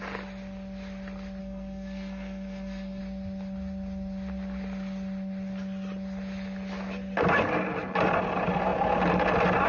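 Electric RC truck sitting still with a steady hum from its motor and speed controller, then about seven seconds in the motor suddenly spins up loudly and the truck drives off, motor and drivetrain whirring.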